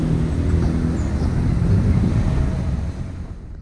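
An engine running steadily at idle, a low even rumble, with wind on the microphone; it fades in the last second.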